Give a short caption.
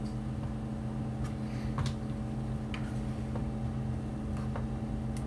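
Scattered faint clicks and taps of hands working inside an open laptop, plugging in the battery connector and driving a small screw with a precision screwdriver, over a steady low hum.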